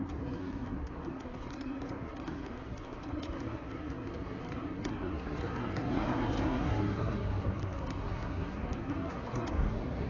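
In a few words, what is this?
car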